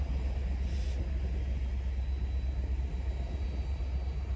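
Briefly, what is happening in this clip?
Norfolk Southern freight train rolling along: a steady, loud rumble of locomotive and cars on the track, with a few brief high hisses.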